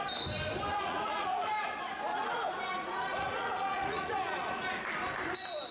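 Overlapping shouting from coaches and spectators echoing in a gymnasium during a wrestling bout, with a low thud about half a second in. Two short, steady high whistle blasts sound, one near the start and one at the end.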